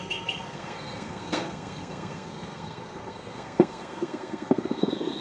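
Cast-metal ceiling fan motor parts handled on a wooden table: a click, then a sharp knock about three and a half seconds in, followed by a quick run of rattling clicks.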